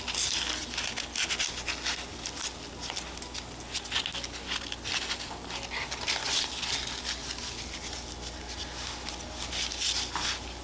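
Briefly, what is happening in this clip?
Dried corn husks crinkling and crackling in the hands as a tamal is folded and tied shut with a strip of husk, in short irregular rustles.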